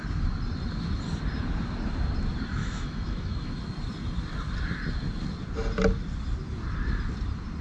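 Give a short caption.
Animal calls.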